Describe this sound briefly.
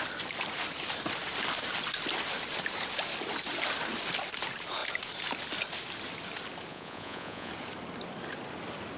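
Water running and splashing steadily, with many small, sharp splashes scattered through it.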